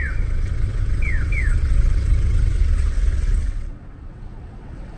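Train station ambience: a loud low rumble with short falling chirps, often two in quick succession. About four seconds in it cuts to much quieter street ambience.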